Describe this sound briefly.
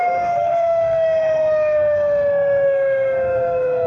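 Outdoor tsunami warning sirens wailing. Each cycle rises quickly in pitch.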